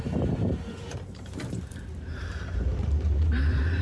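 Car heard from inside the cabin: a steady low engine and road rumble that grows louder about halfway through as the car pulls out and picks up speed.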